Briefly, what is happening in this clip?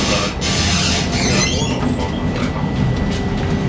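Stockholm A35 tram running, heard from inside the passenger cabin: a steady low rumble of wheels and drive.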